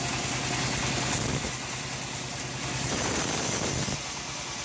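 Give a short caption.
Stationary engine driving a homemade band sawmill, running steadily.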